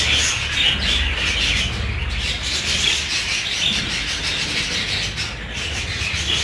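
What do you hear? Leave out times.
A flock of budgerigars chattering and warbling all at once, a dense, unbroken twitter of many birds.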